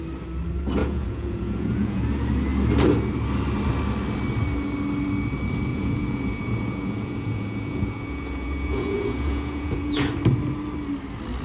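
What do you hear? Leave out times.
Diesel engines of a wheel loader and a rear-loader garbage truck running steadily, with hydraulic whines that rise in pitch as the loader's bucket is lifted and tipped over the truck's hopper. Sharp clanks and thuds of metal and dumped debris come a handful of times.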